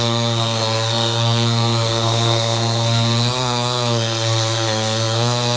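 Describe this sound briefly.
Two-stroke chainsaw running at a steady low speed.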